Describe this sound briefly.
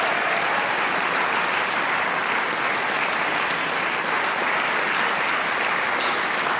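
Concert audience applauding, steady dense clapping that holds throughout.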